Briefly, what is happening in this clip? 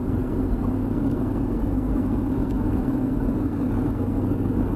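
Steady engine and road drone heard from inside a moving car's cabin.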